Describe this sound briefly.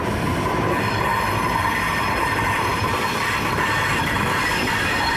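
TEM2 diesel locomotive hauling passenger coaches past at close range, its engine running with a steady high whine from the wheels on the curved track.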